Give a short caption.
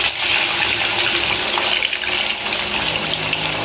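Banana-flower and chana dal vadai patties deep-frying in hot oil in an iron kadai.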